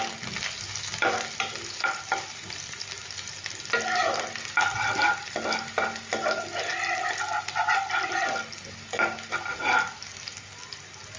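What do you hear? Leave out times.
Chopped onion sizzling in hot oil in a nonstick pan, with a spatula scraping and knocking against the pan as it is stirred.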